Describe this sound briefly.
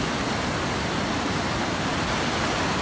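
Ocean surf breaking and washing up a sandy beach.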